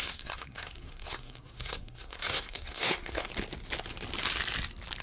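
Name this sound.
card pack wrapper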